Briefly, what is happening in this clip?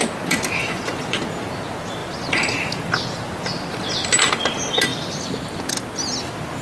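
Scattered sharp metallic clicks and taps from tools and parts being handled on an outboard motor that is not running.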